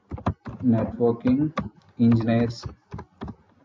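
Keystrokes on a computer keyboard, a run of separate clicks as a short word is typed, with a man speaking briefly twice between them.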